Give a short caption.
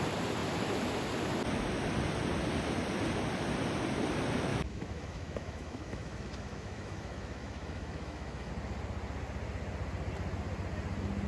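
Rushing whitewater of a fast mountain creek, a steady loud rush of water.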